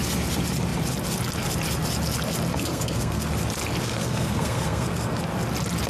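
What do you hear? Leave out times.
Low steady background hum with faint scattered light ticks as granular egg cure is shaken from a bottle onto salmon egg skeins in a plastic tub.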